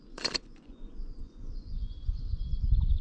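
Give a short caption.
Songbirds singing and trilling in the background.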